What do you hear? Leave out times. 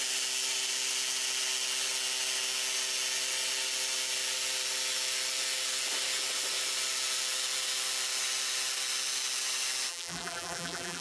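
Portable bandsaw mill running: its engine drones steadily as the band blade saws through a log.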